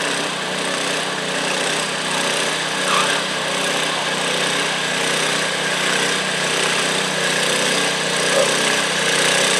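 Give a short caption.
Garden tractor engine running steadily at low speed, with the engine of the larger stoneboat machine close behind it. The sound grows gradually louder as they come closer.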